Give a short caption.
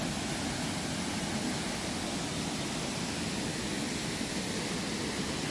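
Waterfall: a loud, steady rush of a heavy volume of falling water.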